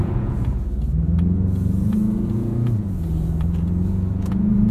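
Mazda CX-50's 2.5-litre turbocharged inline-four heard from inside the cabin under steady road rumble. About a second in, the engine note rises under acceleration, drops near the middle, then climbs again.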